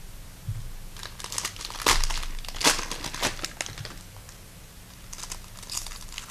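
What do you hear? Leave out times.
Plastic trading-card pack wrapper being torn open and crinkled by hand, in two spells of rapid crackling with a pause between them.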